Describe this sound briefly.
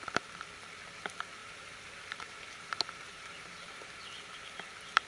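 Light rain pattering.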